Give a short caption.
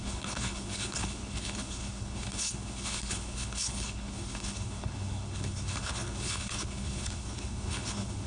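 Game cards being leafed through by hand: faint soft rustling and light card clicks, with a few sharper snaps, over a low steady hum.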